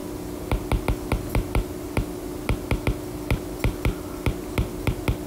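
Stylus tip tapping and clicking on an iPad's glass screen during handwriting: a string of sharp, irregular clicks, about three a second, over a faint steady hum.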